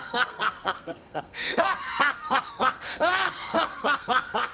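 A man laughing heartily: a long, unbroken run of loud 'ha-ha-ha' bursts at about three to four a second.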